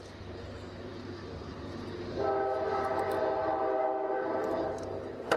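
A horn sounds about two seconds in and holds one steady chord of several tones for about two and a half seconds, over a low steady rumble. There is a sharp click near the start and a louder one near the end.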